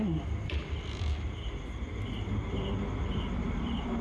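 A cricket chirping in short, evenly spaced pulses, about two a second, with a sharp click near the start.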